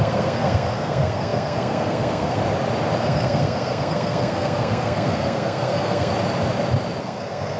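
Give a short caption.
Steady roar of aircraft engines and rushing air in flight.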